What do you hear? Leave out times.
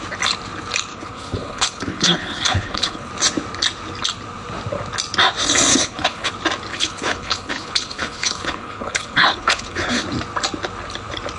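Close-miked eating of pork-skin rolls: biting and chewing, heard as many irregular short clicks and smacks.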